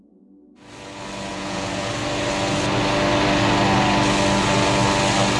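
Hot-air balloon inflator fan running steadily, blowing cold air into the envelope during cold inflation. Its hum fades in about a second in, grows over the next two seconds, then holds steady.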